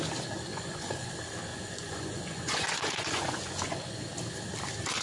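Plastic bag of grated cheese crinkling in two short bursts, about three seconds in and again near the end, with quiet between.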